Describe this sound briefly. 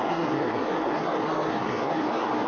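Whitewater rapid rushing steadily, an even noise that does not break or change.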